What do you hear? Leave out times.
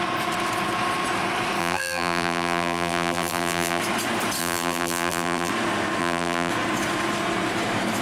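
Diesel locomotive hauling a freight train.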